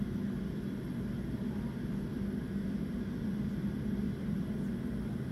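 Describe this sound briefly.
Steady low hum inside the cabin of a Boeing 757-200 taxiing after landing, its engines running at idle.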